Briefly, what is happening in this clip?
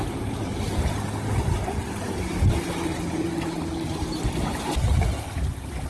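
Small waves lapping and trickling on a sandy shore.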